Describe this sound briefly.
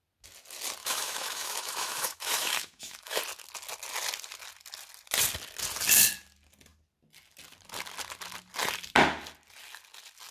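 Small clear plastic bags crinkling and rustling in the hands as they are opened and emptied of beads, in several stretches broken by short pauses, with a few sharper, louder crackles.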